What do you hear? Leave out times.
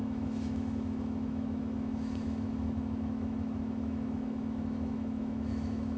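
A steady low hum at one constant pitch, with a few faint ticks and rustles over it.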